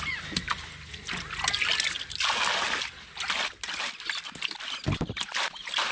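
Water splashing into the shallows as a sponge soaked with bilge water from a canoe is wrung out, several short pours. A dull thump about four and a half seconds in, louder than the splashes.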